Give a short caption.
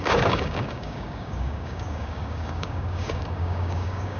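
Panel pieces being pushed back into place and snapped together, making irregular bursts of sharp clicks, rattles and scrapes with quieter gaps between them. A low steady hum runs underneath.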